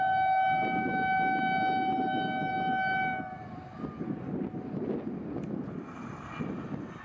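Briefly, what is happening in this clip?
Horn of an approaching WAP-5 electric locomotive.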